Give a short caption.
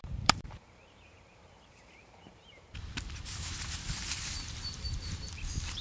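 Outdoor ambience.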